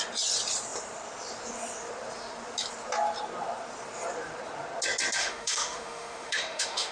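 Metal ladle knocking and scraping against an aluminium pot as frying chicken pieces are stirred: scattered clinks, with a quick run of four about halfway through and three more a second later.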